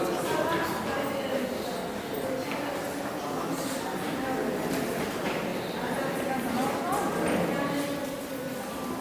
berlin, underground station charlottenburg
recorded nov 14th, 2008.
Berlin, Germany, 29 April 2009